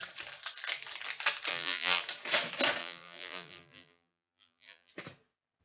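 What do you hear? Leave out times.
Foil wrapper of a Panini Select 2016-17 soccer card pack being torn open and crinkled.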